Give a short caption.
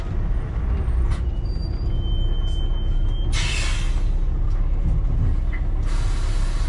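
Volvo B7TL double-decker bus on the move, heard from the cab: its six-cylinder diesel engine and drivetrain running loud, with the pitch shifting as it changes gear and the cab rattling.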